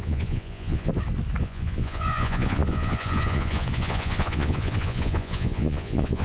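Heavy wind buffeting on the microphone during fast movement, with a constant low rumble and scattered knocks and rattles. A brief high squeal comes in about two seconds in and lasts a little over a second.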